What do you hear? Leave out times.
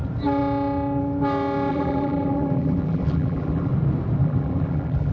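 CC 206 diesel-electric locomotive running, heard from inside its cab as a steady low rumble.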